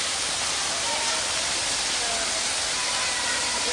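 Steady, even rushing noise, with faint distant voices now and then.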